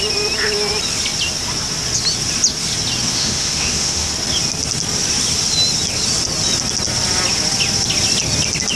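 Steady high-pitched insect chirring, with short runs of rapid pulsing trills in the second half and scattered faint bird chirps.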